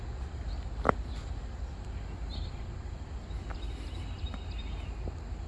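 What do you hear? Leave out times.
Outdoor trackside ambience.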